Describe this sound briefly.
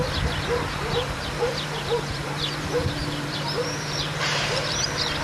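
Countryside ambience.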